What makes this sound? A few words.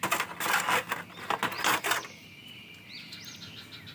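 plastic packaging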